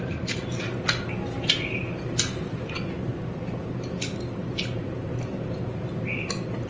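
Close-miked chewing of a mouthful of curry and rice: sharp, wet mouth clicks and lip smacks every half second to a second, with a short lull midway.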